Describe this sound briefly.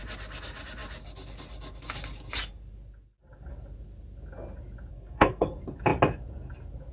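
Blue abrasive paper rubbed by hand back and forth along the steel shaft of a leatherworking hammer.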